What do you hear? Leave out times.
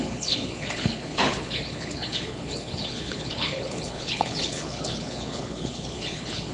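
Small birds chirping: scattered short, high chirps that each sweep downward, over a faint steady outdoor background.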